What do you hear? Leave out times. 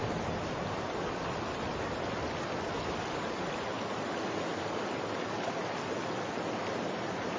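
Mountain creek water rushing steadily over rocks.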